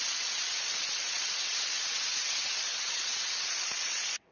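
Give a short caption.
Pressure cooker on a gas stove hissing steadily as steam escapes from its vent under pressure, a loud even hiss with no whistle tone.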